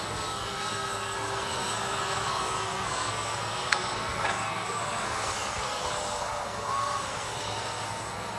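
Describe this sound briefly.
Distant electric RC aerobatic plane flying overhead: its brushless outrunner motor and 12x6 propeller make a thin whine that shifts in pitch as the throttle changes.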